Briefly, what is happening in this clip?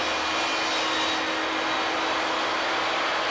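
Benchtop table saw running steadily with a constant whine while cutting a shallow dado groove along a wooden 2x4 door-frame piece.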